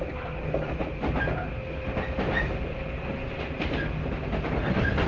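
Running sound heard on board a JR 115 series electric multiple unit motor car (MoHa 115-362): a steady rumble of the moving train with a faint hum, and sharp clacks of the wheels over rail joints every second or so, some in pairs.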